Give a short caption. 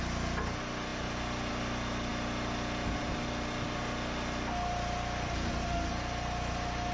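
Small gasoline engine of an Eastonmade Ultra log splitter running steadily, its note changing a few times as the hydraulic ram works through firewood rounds.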